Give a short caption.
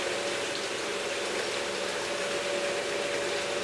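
G scale model diesel locomotive running steadily along the track with its freight cars: a continuous mechanical engine-like drone with steady tones, over the rolling noise of the train.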